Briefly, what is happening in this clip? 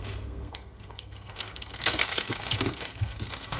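Flaky baked puff pastry crackling and baking paper crinkling as a slotted metal spatula cuts into the pastry and lifts pieces off the tray.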